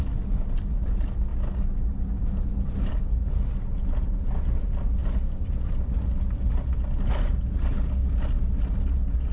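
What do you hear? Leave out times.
Vehicle driving along a town street, heard from inside the cab: a steady low engine and road rumble with a faint whine.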